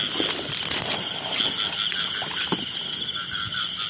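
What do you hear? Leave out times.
A night chorus of frogs and insects calling steadily, a dense pulsing trill. Scattered rustles and footsteps come from someone walking through grass and weeds.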